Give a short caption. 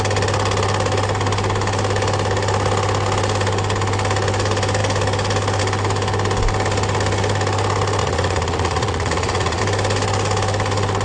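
Steady mechanical whirr and hum of a running film projector, with an even, slowly pulsing clatter and one brief knock late on.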